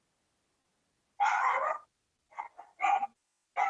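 A dog barking faintly: one longer bark about one and a half seconds in, then a few short barks near the end, with dead silence between.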